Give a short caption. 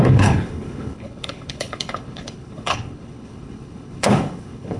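Clicks and knocks of a Farmall A's magneto being taken apart by hand on a steel workbench: small metal parts handled and set down.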